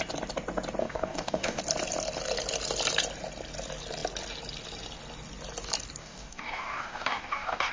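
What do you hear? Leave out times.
A spoon stirring milk into mashed moong dal in a metal pot, with the liquid sloshing and the spoon clicking and scraping against the pot.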